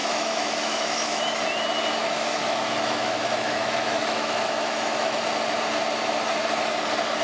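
XCMG road recycling machine running steadily at work on the road surface: a loud, even mechanical drone with a steady hum.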